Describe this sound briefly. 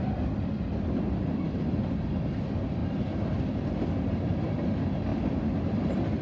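Freight train cars rolling past: a steady rumble of steel wheels on the rails, with the clickety-clack of wheels over rail joints and occasional faint clanks.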